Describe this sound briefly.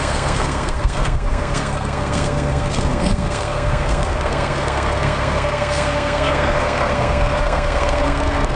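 A truck's Caterpillar 3126 diesel engine running steadily while water falls from the rear spray bar onto gravel.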